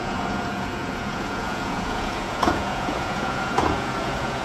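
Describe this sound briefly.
Xiaomi Robot Vacuum E10 running on a tiled floor, its suction fan and brushes making a steady whir. It is heard in back-to-back clips at rising suction settings, from Silent through Medium to Turbo.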